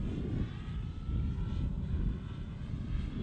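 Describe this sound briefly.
E-flite Extra 300 3D RC plane's electric motor and propeller whining in flight.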